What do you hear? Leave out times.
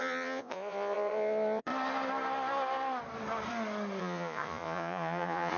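Rally cars' engines revving hard through a tight bend, the pitch rising and falling with throttle and gear changes. The sound breaks off abruptly several times as one car's pass gives way to another's.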